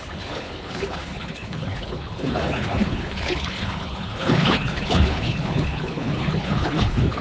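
Water sloshing and slapping against a drifting boat's hull in a stiff wind, with a few knocks on board.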